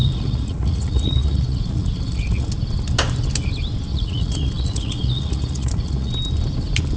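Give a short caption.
Wood campfire crackling.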